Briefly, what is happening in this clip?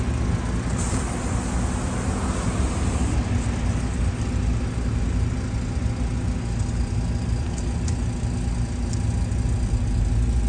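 Steady low rumble of road traffic and running vehicle engines.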